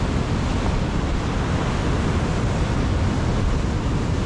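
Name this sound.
ocean surf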